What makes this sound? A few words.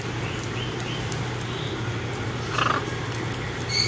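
macaw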